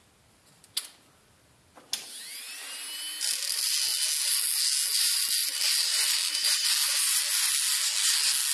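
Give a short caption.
Handheld rotary tool with a small bur grinding old glue and glass remnants out of the metal sleeve of a curing light's light guide.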